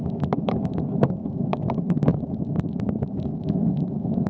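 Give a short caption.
Wind buffeting a bike-mounted camera's microphone with steady rumble from a bicycle riding on wet pavement, and many scattered sharp clicks.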